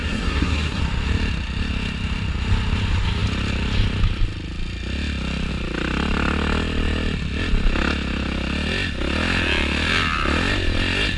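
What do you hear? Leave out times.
Motocross dirt bike engine revving up and down as it is raced around a dirt track. A few sharp knocks come through.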